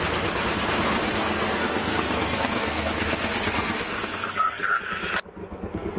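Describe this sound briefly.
Kaman K-MAX helicopter flying low overhead with a log on its long line: loud, rapid rotor chop over turbine noise.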